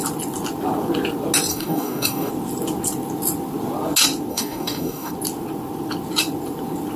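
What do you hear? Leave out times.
Metal spoon clicking and scraping against a plastic plate while scooping food, with chewing between spoonfuls.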